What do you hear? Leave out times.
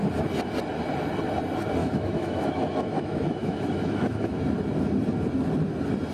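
Train running along the line, heard from on board: a steady, loud rumble of wheels on rails with a few faint clicks.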